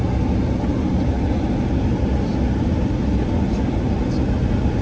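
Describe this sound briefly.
Steady road and engine rumble inside a moving car's cabin.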